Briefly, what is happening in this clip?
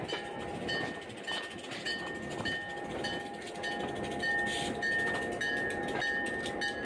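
A train running on rails, its wheels clicking over the rail joints.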